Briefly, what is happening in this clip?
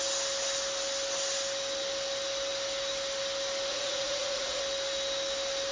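Small quadcopter drone hovering, its motors and propellers giving a steady hiss with one held tone.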